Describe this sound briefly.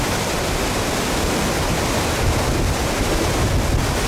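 Tropical cyclone wind and heavy rain making a loud, steady rush of noise, with gusts buffeting the microphone in uneven low rumbles.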